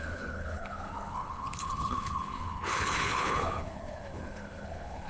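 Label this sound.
siren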